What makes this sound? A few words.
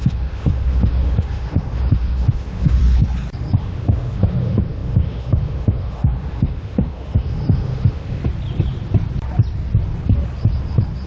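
hand tamper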